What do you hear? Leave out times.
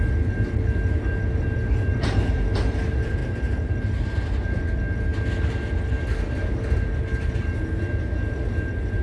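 Freight train wagons rolling past, a steady low rumble that runs on without a break, with a continuous high-pitched tone over it.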